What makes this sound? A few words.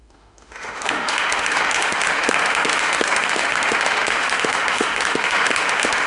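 applause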